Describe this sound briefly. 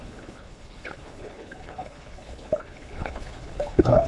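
Muffled underwater sound of water moving around a swimmer.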